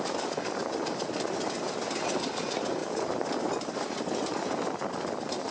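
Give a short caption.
Sri Lanka Railways diesel passenger train passing close by on the coastal line.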